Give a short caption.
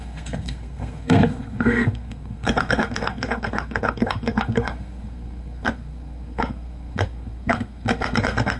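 Plastic toy dinosaur handled close to the microphone: rapid runs of small plastic clicks and taps.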